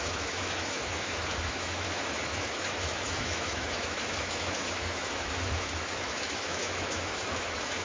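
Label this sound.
rain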